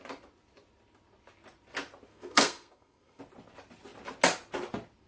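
Plastic snap latches on the back panel of an Electrolux PA26G water purifier popping free as the panel is pried off. A handful of sharp clicks and clacks come in two clusters, about one and a half seconds in and again near the end.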